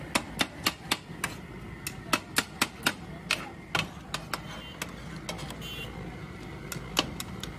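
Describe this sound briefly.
Metal cleaver chopping and pounding chicken shawarma filling on a flat steel griddle tray.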